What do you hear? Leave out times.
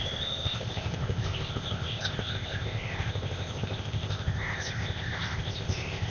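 Birds chirping and calling over a steady low rumble.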